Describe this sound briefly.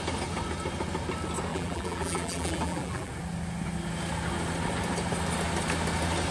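Shantui DH17C3 bulldozer's diesel engine running steadily under load.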